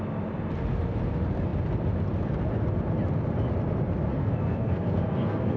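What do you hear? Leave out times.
Jet airliner cabin noise by the wing: steady engine and air noise in flight.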